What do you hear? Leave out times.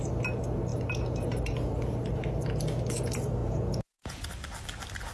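Rabbit chewing a green apple.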